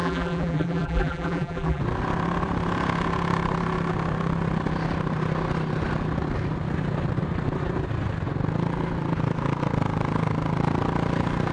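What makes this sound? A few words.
motorcycle engine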